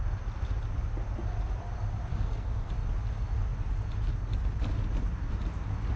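Wind buffeting the microphone of a camera on a moving bicycle, a heavy low rumble that rises and falls, over road traffic noise.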